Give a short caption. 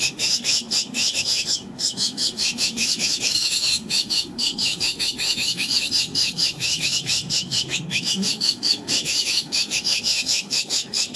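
Javan myna chick giving begging calls for food.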